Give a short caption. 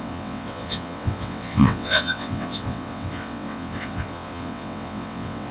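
Hands and a small screwdriver taking apart a CCTV bullet camera's housing: scattered clicks, knocks and scrapes of metal and plastic parts.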